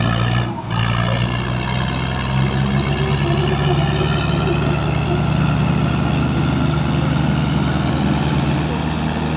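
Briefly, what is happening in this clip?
Diesel engines of a Swaraj tractor and a John Deere tractor running flat out and lugging under heavy load as they pull against each other in a tractor tug-of-war.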